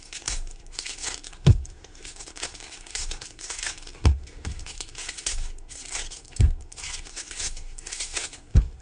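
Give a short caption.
Foil trading-card packs being torn open and their wrappers crinkled, steady and continuous.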